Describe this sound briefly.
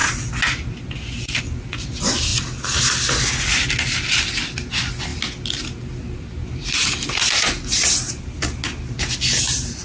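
Square sheet of origami paper being handled and folded: irregular crisp crackles, rustles and sharp clicks as it is turned over, folded into a triangle and creased, with a few longer swishes of paper sliding.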